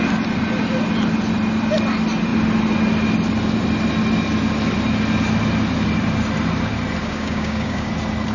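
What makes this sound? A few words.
engine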